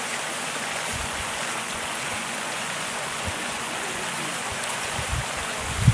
Notley Pl, East York, ON, Canada - Winter Riparian Soundscape
Winter recording from one of the many bridges spanning Taylor-Massey Creek. Apologies for the considerable wind noise further on; for some reason I totally forgot to put the foamie on the recorder!